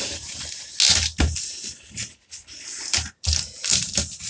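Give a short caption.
Mail packaging being torn open and handled: repeated bursts of tearing, crinkling and rustling of a plastic mailer bag and cardboard, with short pauses between them.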